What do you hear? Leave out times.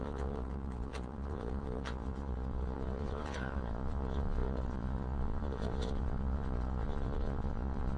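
Car driving at road speed, its tyre and engine noise heard from inside the cabin, with scattered sharp ticks on the windshield.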